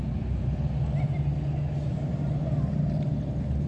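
Car engine running steadily with a low rumble while the vehicle moves slowly along the road, with faint voices in the background.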